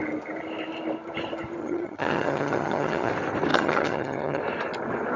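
Fat-tyre electric mountain bike riding over a dirt trail: a steady hum, likely from the rear hub motor, for about two seconds, then a sudden louder rush of wind and tyre noise with scattered knocks and rattles from bumps.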